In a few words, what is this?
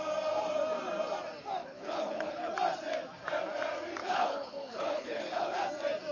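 crowd chanting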